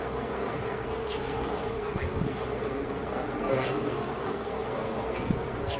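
A JCB backhoe loader's diesel engine heard at a distance as a steady, faint buzzing drone, with a few brief high chirps over it.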